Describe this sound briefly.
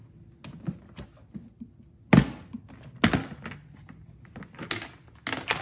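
Plastic side panel of a Genmax GM3500iAED inverter generator being unclipped and lifted off: scattered sharp plastic clicks and knocks.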